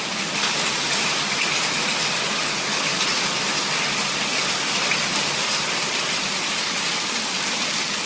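Heavy rain mixed with hail pelting down on a paved patio and garden: a steady hiss with scattered small ticks of hailstones striking.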